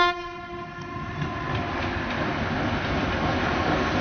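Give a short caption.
A twin-section 2TE116U diesel locomotive hauling a freight train runs with a low rumble as it approaches.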